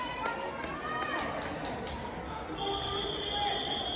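Echoing pool hall with scattered voices and a series of sharp slaps or claps, about two a second, in the first half. Near the end a long, steady, high whistle tone begins and holds.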